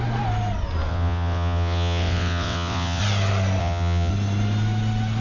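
Banks race semi truck's engine running hard at steady high revs with a loud whine, and a falling sweep in the whine about two seconds in as it passes.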